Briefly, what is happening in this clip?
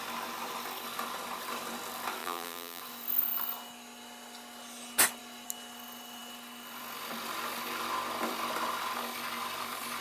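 Vertical milling machine slotting a metal bracket with a 3/8-inch end mill: a steady cutting noise over the spindle's hum.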